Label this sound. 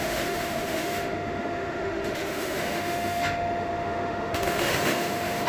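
welder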